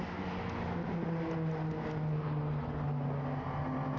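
A pack of track-day cars running past together on the circuit at speed. Several engine notes overlap, each holding fairly steady with slight glides in pitch.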